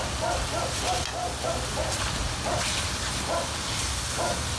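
Metal spatula stirring chicken pieces in an aluminium wok, with a sharp clink against the pan about a second in and again near three seconds, over a faint steady hiss. Behind it, an animal gives short repeated calls, about three a second.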